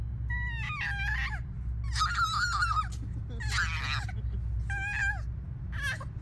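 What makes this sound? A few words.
baby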